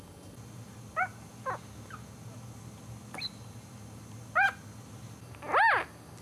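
Two-week-old Cairn Terrier puppy crying: about six short, high squeaky whimpers, each rising and falling in pitch, the last one the loudest near the end.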